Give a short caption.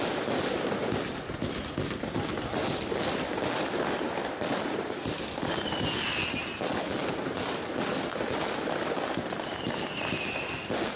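Röder Kunterbunt 25-shot, 30 mm fan cake firing.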